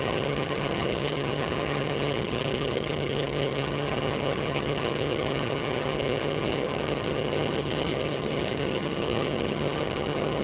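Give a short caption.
Mini sprint racing kart's small engine running hard, heard from on board, steady in loudness with its note wavering a little as the kart goes through the bends.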